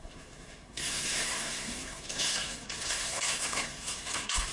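Kitchen tap turned on about a second in, water running steadily into a sink, with a few sharp clicks of dishes or pans near the end.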